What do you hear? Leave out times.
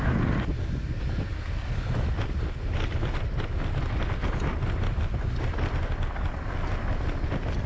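Wind buffeting the microphone of a handlebar-mounted camera on a moving mountain bike, a steady heavy rumble, with frequent small rattles and crunches from the bike and its tyres rolling over a gravel track.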